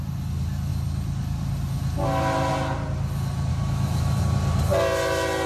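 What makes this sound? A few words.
train horn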